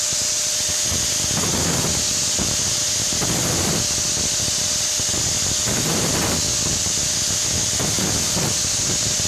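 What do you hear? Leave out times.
Angle grinder with a flap disc running steadily: a constant motor whine with a strong high hiss.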